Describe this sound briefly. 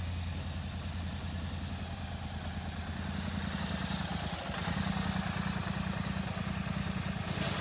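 Polaris Sportsman 850 ATV's 850 cc parallel-twin four-stroke engine idling steadily at about 1,200 rpm in neutral.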